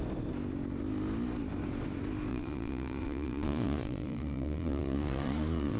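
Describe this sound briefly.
Single-cylinder trail motorcycle engine running during a ride, its pitch rising and falling several times with changes of throttle.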